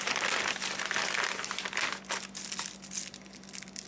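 A clear plastic bag crinkling and crackling as it is handled and an item is drawn out of it. The crinkling is busiest in the first two seconds, then thins out. A faint steady low hum runs underneath.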